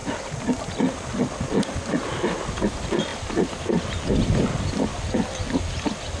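Horse cantering on a sand arena: a steady rhythm of dull hoofbeats, about three a second.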